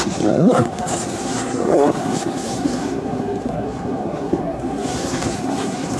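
Heuliez GX 137L city bus heard from inside, its engine running with a steady hum and a thin steady whine. Two short louder noises break in about a half and one and a half seconds in.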